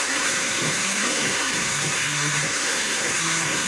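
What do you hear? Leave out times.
Countertop blender running steadily, blending a thick milkshake of vanilla ice cream, brownie pieces and evaporated milk.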